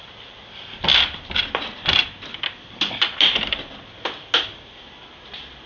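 A quick, irregular run of sharp clicks and knocks, about a dozen in three and a half seconds, starting about a second in.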